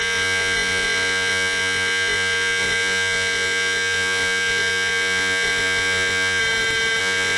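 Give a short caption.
HVLP spray-painting rig running steadily: a motor hum with a high whine of several steady tones over a continuous hiss of air, as the spray gun lays base coat on plastic bumper covers.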